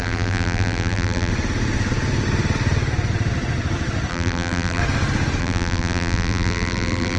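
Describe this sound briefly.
Honda CRF motorcycle engine running while riding.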